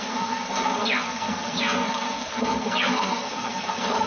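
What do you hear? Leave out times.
Water flowing from a miniature water pump through a tube into a small toy tank.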